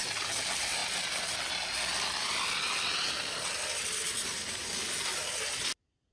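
Water spraying from a hose nozzle onto a lawnmower and up under its cutting deck, a steady loud hiss that cuts off suddenly about five and a half seconds in.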